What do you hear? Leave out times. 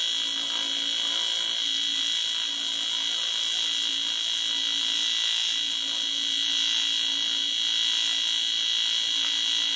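AC TIG welding arc on a cast-aluminium car sump, making a steady high buzz over a hiss while weld is built up over cracks in the pan.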